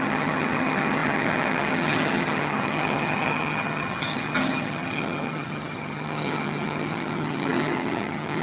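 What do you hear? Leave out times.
Jet airliner passing overhead.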